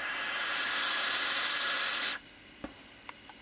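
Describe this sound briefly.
Long draw on an OBS Engine Nano single-coil rebuildable tank fired at 40 W with a 0.34 ohm coil and the airflow half open.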